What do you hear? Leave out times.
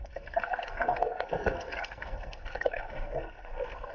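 Water gurgling and sloshing around a camera held at and just under the surface, with scattered sharp clicks and splashes.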